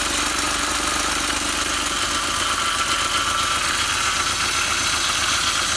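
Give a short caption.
BMW E39's 2.5-litre M54 straight-six (engine code 256S4) idling steadily.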